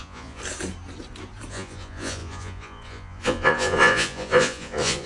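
Eating sounds: crisp lettuce leaves being bitten and chewed, with chopsticks and oyster shells clinking on the plates. The noise comes in short, irregular crunches and clicks, with a louder stretch about three seconds in.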